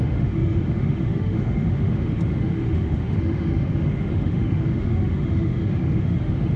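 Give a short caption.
Steady jet airliner cabin noise heard from a window seat: a constant low rumble of engines and airflow, with a few faint steady tones above it.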